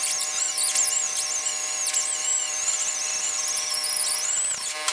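Pneumatic die grinder with a 60-grit grinding pad smoothing welds on a steel fender patch panel. It gives a high whine that wavers and dips in pitch as the pad bites into the metal, over a steady lower hum.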